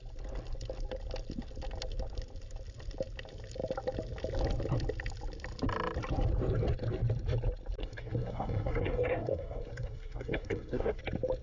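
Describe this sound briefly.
Muffled underwater sound picked up by a diver's camera: water rushing and gurgling around the housing, with scattered small clicks and knocks.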